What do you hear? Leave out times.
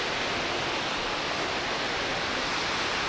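Steady roar of Fukuroda Falls, a large tiered waterfall: an even rush of falling water with no breaks.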